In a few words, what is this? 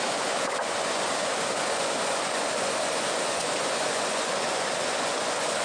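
water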